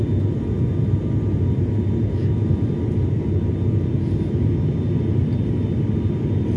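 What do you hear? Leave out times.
Cabin noise of an ATR 72-600 twin-turboprop airliner in flight: a steady low drone from its propellers and engines, with faint steady tones above it.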